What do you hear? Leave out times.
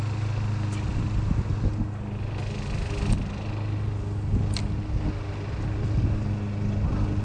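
Steady low mechanical hum, with a few short clicks over it.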